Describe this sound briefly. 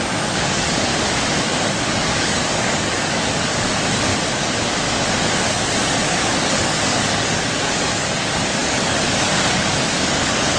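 Loud, steady rush of the Chutes Ste-Ursule waterfall on the Maskinongé River, whitewater pouring over rocks.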